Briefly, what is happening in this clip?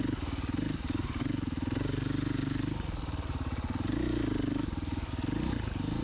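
Husqvarna FE 501's single-cylinder four-stroke engine running under load while being ridden on a dirt trail, its pitch rising and falling continually as the throttle is opened and closed.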